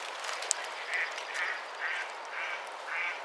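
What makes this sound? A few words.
duck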